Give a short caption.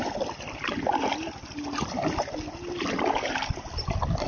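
Kayak paddle strokes dipping and splashing in river water.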